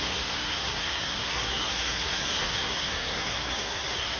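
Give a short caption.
Steady heavy rain, an even hiss that holds the same level throughout, with a low rumble beneath.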